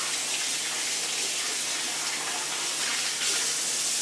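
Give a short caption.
Asparagus and mushrooms sizzling steadily as they fry in oil in a pan.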